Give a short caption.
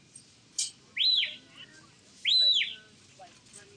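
A sheepdog handler's whistle commands to a working herding dog.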